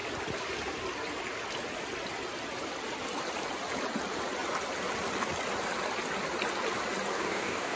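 Shallow rocky creek flowing over stones and riffles: a steady, even rush of water that grows slightly louder toward the end.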